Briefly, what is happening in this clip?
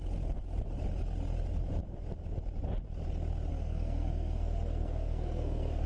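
Ford AA doodlebug's Model A four-cylinder engine running under way, a steady low rumble, with gusty wind buffeting the microphone.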